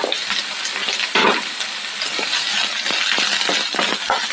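Sliced onion, green chillies and garlic sizzling in hot coconut oil in a frying pan, stirred with a wooden spatula that scrapes and taps against the pan in scattered clicks.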